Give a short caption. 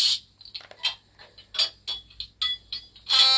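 Sound-decoder effects from an H0 model of a ČSD class 350 electric locomotive, played through its small onboard speaker.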